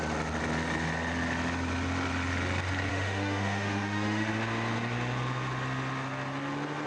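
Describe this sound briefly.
Outboard motor running.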